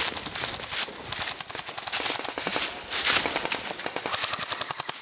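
Airsoft electric rifles firing rapid full-auto bursts, the fastest run about one and a half to two and a half seconds in, over the crunch of footsteps in dry fallen leaves.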